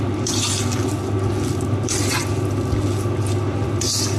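A hand mixing mashed boiled potato with spices in a stainless-steel bowl: three short, soft wet rustles about a second and a half apart, over a steady low hum.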